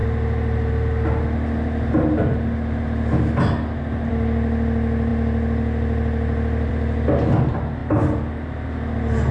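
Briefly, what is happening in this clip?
Yanmar B37 mini excavator's diesel engine running, with hydraulic whine coming and going as the arm and bucket move and sharp metal clanks as the bucket is picked up on the quick-change coupler.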